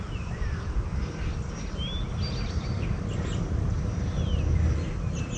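Several short bird chirps over a steady low rumble.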